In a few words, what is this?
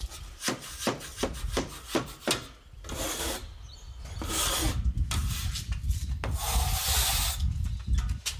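trowel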